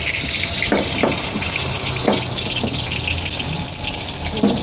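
Knife slicing an onion on a wooden chopping board: a few soft knocks spread through a few seconds, over a steady hiss from the stove.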